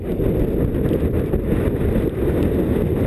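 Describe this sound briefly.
Strong mountain wind buffeting a GoPro HD helmet camera's microphone: a loud, steady rumble.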